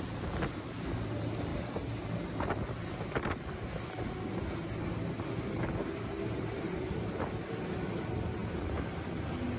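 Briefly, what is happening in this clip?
Rigid inflatable boat running at speed, its engine hum buried under heavy wind buffeting on the microphone and water rushing past the hull.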